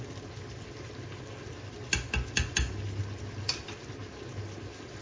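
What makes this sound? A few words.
frying food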